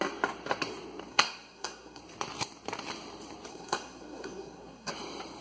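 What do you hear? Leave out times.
Irregular light clicks and taps of Blu-ray discs and a steelbook's clear plastic disc tray being handled.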